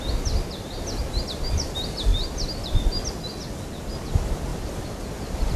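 A small songbird sings a fast run of short, high notes lasting about three seconds, over a low rumble of wind on the microphone.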